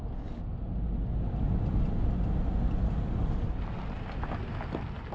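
Steady low road rumble and engine noise inside the cab of a moving motorhome, swelling a little midway and easing off near the end.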